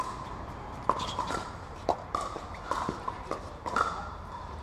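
Pickleball rally: paddles striking a hard plastic Dura 40 ball back and forth, a sharp pop every half-second to second.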